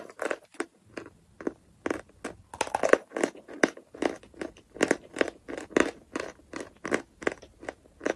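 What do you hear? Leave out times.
Lumps of chalk being bitten and chewed right at the microphone: a steady run of dry, sharp crunches and crackles.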